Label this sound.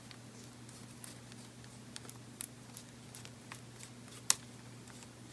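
screwdriver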